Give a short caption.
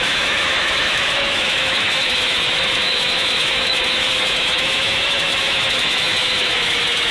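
Motors of a 5-inch FPV quadcopter whining at a steady pitch that wavers slightly with throttle. The whine is buried in loud, even hiss, as it comes over the analog video link to the goggles' DVR.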